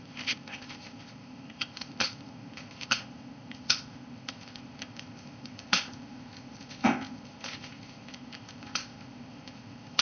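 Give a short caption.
Pressure flaking an obsidian biface.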